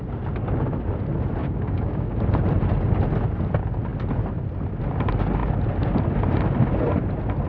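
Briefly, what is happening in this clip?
Inside the cabin of a 2006 Holden Barina driven hard on a khanacross course.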